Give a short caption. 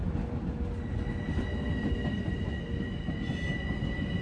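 Long Island Rail Road M7 electric multiple-unit cars rolling past close by: a steady rumble of wheels on rail under a high, steady wheel squeal that drops out briefly a few times.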